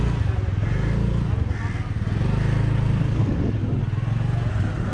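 A motor vehicle's engine running, a steady low drone whose pitch wavers slightly.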